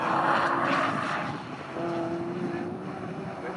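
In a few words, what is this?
race car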